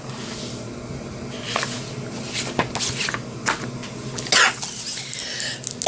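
Handling of a plastic-wrapped sketchbook on a table: scattered soft taps and rustles over a low steady hum. A short loud cough comes near the end.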